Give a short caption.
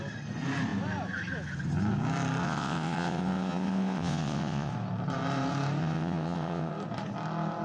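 Rally car engine revving hard.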